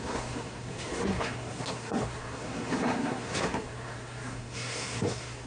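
Scattered knocks and clatters of a soft-sided suitcase and its contents being handled on a bed, five or so sharp knocks over a few seconds, with a faint low hum beneath.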